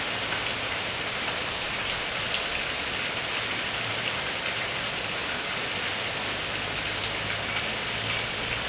Soundscapes > Nature
Light rain can be heard falling—some distant traffic.